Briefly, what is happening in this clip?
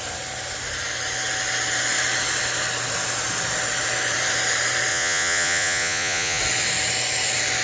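Wagner Flexio 5000 HVLP paint sprayer running and spraying paint: a steady hiss of air and spray over a constant motor tone, rising and falling slightly in level.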